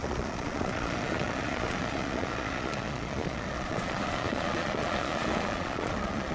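A walker's footsteps under a steady background hiss, with a light, sharp tick about once a second.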